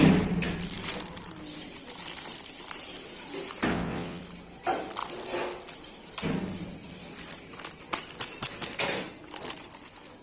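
Plastic wrapping crinkling and rustling as gloved hands roll and press a wrapped meat roll against an oilcloth tabletop, in irregular handling bursts, with a quick run of sharp crackles near the end.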